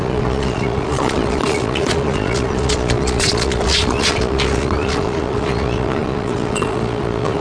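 Scattered sharp knocks of tennis balls hitting rackets and bouncing on the hard court, mixed with footsteps on the court, over a faint steady hum.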